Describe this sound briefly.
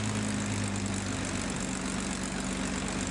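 P-51D Mustang's Packard Merlin V-12 engine running at low power on the ground, a loud steady roar with shifting low tones.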